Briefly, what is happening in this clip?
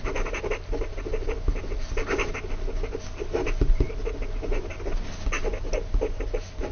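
Fountain pen with a steel architect-grind nib (Hongdian N6 "Long Knife") writing quickly on lined notebook paper: a continuous run of short, irregular pen strokes. A faint steady low hum lies underneath.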